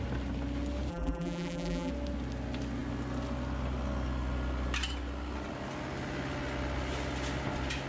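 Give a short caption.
Kubota mini digger's diesel engine running steadily under hydraulic load as the bucket digs into soil and roots, with a few short crunching scrapes as it breaks ground.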